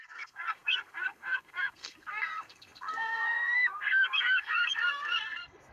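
Birds calling: a run of evenly spaced calls, about four a second, then a louder chorus of many overlapping calls that stops shortly before the end.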